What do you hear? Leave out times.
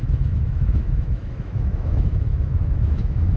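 Steady low rumble of a vehicle driving fast on a dirt road, heard through an action camera mounted outside on the hood, with wind buffeting the microphone.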